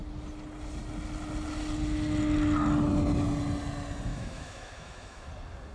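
Calmato Alpha 40 RC trainer plane's motor and propeller running on takeoff: one steady drone that swells as the plane lifts off and passes closest about two and a half seconds in, then fades out as it climbs away.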